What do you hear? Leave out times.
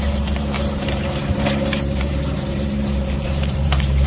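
Abrasive paper rubbing and scraping in irregular strokes against the brass bell of an old steam whistle, over a steady low mechanical hum.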